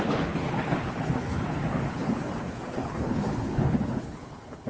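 Rolling thunder with rain: a long noisy rumble that slowly fades, swelling up again a little under four seconds in.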